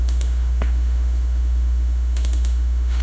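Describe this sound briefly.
A steady low hum with a few faint, scattered computer mouse clicks.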